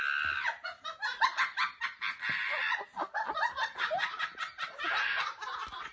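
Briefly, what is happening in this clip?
A person laughing hard and almost without pause, in quick high giggling breaths.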